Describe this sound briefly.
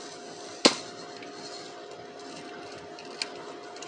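Daisy Red Ryder lever-action BB gun being worked.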